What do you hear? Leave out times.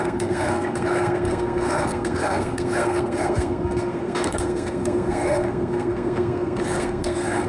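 Flat hand file rasping across the metal face of a Six Shooter gearbox housing in many short, repeated strokes, deburring the shaft holes so the shafts can be pulled out without catching. A faint steady hum runs underneath.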